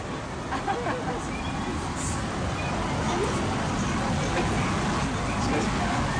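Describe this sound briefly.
Busy city street noise: a steady low traffic rumble with people's voices talking indistinctly.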